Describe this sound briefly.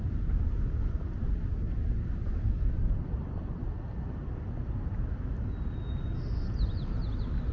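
Steady low rumble of wind and distant engine noise.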